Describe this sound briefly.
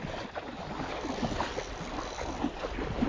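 Shallow seawater splashing and sloshing around a wading angler as a hooked barracuda is brought in to be landed.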